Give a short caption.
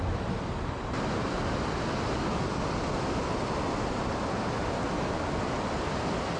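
Ocean surf washing in and breaking against jetty rocks, with wind buffeting the microphone.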